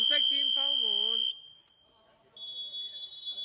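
Referee's whistle on a basketball court: one long loud blast of about a second and a half, with a shouting voice over it, then after a short gap a second, quieter blast at a slightly higher pitch that is still sounding at the end.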